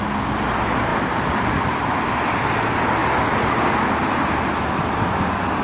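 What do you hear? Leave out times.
Road traffic with tyre and engine noise from passing cars and buses.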